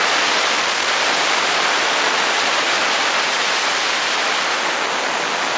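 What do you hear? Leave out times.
Compressed air from a scuba cylinder blasting out of a ruptured medium-pressure regulator hose.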